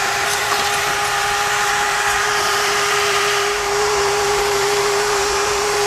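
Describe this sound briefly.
Cordless drill spinning a brass wire brush against welded steel horseshoes, scrubbing the weld seams clean: a steady motor whine under a constant scratchy hiss of wire on metal.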